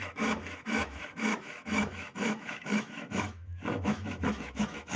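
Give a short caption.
Hand saw cutting through a wooden board with rapid, even back-and-forth strokes, broken by two short pauses.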